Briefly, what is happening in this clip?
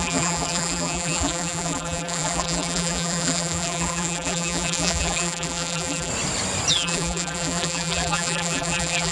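Outdoor riverbank ambience.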